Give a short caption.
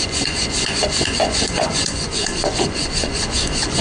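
Wooden rolling pin rolling out poori dough on a floured board.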